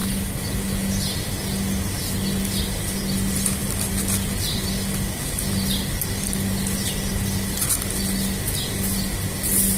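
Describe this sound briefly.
Cats crunching dry kibble: a scatter of short, crisp bites.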